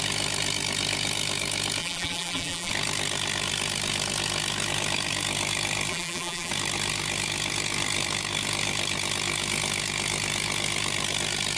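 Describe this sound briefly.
Spitfire Mk XIV's Rolls-Royce Griffon V12 running steadily on a ground engine run, turning its propeller.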